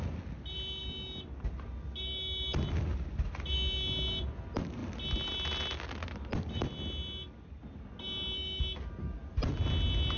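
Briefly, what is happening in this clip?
A car alarm beeping in a steady repeating rhythm, set off by the noise of the fireworks, with many sharp firework bangs going off among the beeps.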